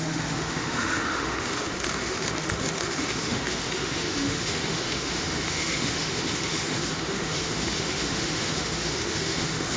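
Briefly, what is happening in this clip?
Garden hose spraying water, a steady hiss, over the low running of the Lincoln Town Car's 4.6-litre V8 idling.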